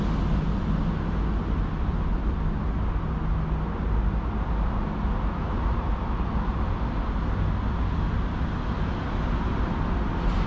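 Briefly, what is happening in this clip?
Steady rumble of city road traffic.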